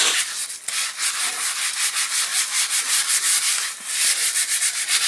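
Soapy wire wool scrubbed back and forth on the rim of a white Skyway Tuff 2 BMX mag wheel: a scratchy rubbing at about four strokes a second, breaking off briefly about four seconds in, as it scours off black brake-pad marks.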